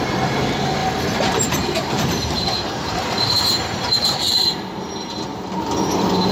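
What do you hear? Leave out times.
Tram cars rolling slowly past at close range, wheels running on the rails with a steady rumble.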